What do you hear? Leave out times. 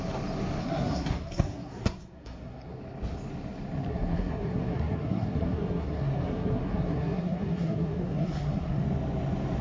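Inside a 2001 Mercedes-Benz Citaro O530 city bus under way: its OM906hLA six-cylinder diesel engine and ZF 5HP502 automatic gearbox running.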